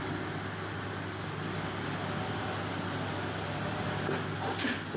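Steady low background rumble, with two short sharp knocks about half a second apart near the end.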